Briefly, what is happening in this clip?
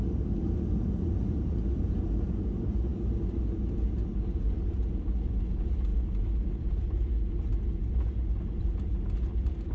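Steady low rumble of a Boeing 737-800 heard from inside the passenger cabin, with no change in pitch.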